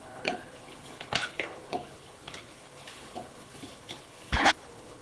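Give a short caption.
Pieces of celery stalk set down on a ceramic plate: a scattered series of light taps and clicks.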